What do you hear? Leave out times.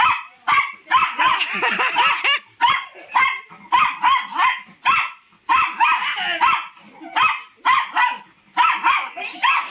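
Small fluffy pet dog barking in rapid runs of high-pitched yaps, with short pauses between the runs.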